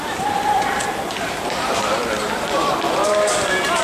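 Men's voices calling and talking across an outdoor football pitch, with a single knock of the ball being kicked.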